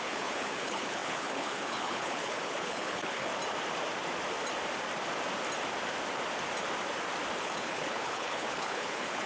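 Fast-flowing muddy floodwater rushing steadily over fields and through vegetation, a dense, even rushing noise that cuts off suddenly near the end.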